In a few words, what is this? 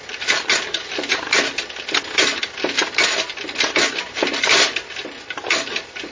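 hydraulic pump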